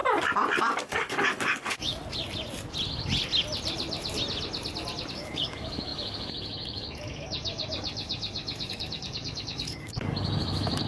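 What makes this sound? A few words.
ducks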